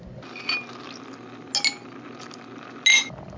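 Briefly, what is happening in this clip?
A silicone spatula stirring risotto in a stainless steel pot: quiet wet stirring with a handful of sharp taps of the spatula against the pot.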